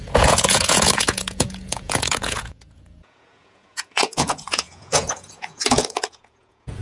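A car tyre rolling over and crushing plastic toys. First comes a dense crackle of snapping plastic lasting about two seconds as a toy truck gives way. After a brief silence, a run of separate sharp cracks follows as a row of plastic yo-yos breaks one after another under the tyre.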